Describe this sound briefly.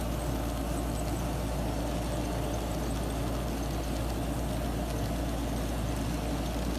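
N scale model trains running on Kato Unitrack: a steady whir of the small locomotive motors and the wheels rolling on the rails, over a constant low hum.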